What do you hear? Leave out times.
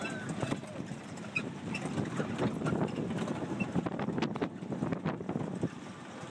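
A cow-painted barrel train rolling over a dirt track: a steady low rumble with knocks and rattles from the wheels and cars.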